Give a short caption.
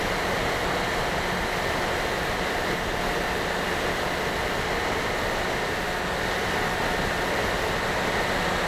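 Electric motor and propeller of a Dynam Hawk Sky RC plane running steadily in flight, heard from the onboard camera over a heavy rush of air.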